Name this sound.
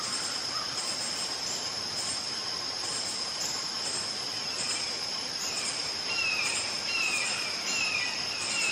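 hawk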